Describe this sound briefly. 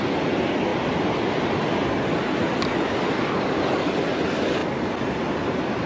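Ocean surf breaking and washing up a sandy beach: a steady, unbroken wash of noise.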